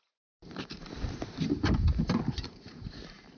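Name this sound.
ambience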